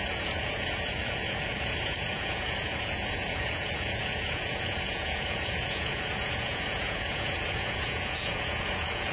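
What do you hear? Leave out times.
Steady rumble of idling vehicle engines, even and unbroken, with no siren or voices standing out.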